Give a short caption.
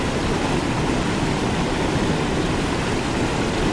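Whitewater from a dam spillway rushing and churning over rocks close by, a loud, steady rush of water with no let-up.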